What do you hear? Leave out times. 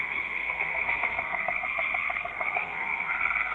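A night-time frog chorus.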